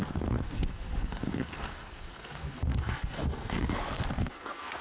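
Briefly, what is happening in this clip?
Wind buffeting the camera microphone: an irregular, gusty low rumble that rises and falls, with no engine running.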